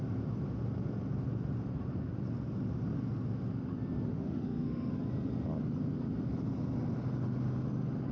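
Royal Enfield Super Meteor 650's parallel-twin engine running at a steady cruise, its even engine note under a constant rush of road and wind noise.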